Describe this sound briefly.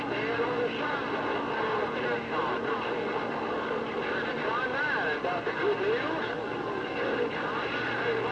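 Galaxy CB radio receiving several distant stations at once: garbled, overlapping voices with warbling whistles over steady static, too rough to make out.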